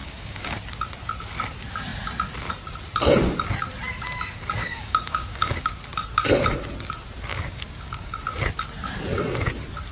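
A resting buffalo chewing its cud, with irregular moist clicks from its jaws and three low breathy sounds from the animal about three seconds apart. A steady, rhythmic high peeping, about three pips a second, runs underneath.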